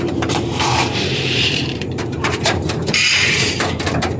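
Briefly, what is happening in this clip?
Domestic pigeons feeding in a loft: wings flapping and a little cooing, with scattered sharp taps of pecking.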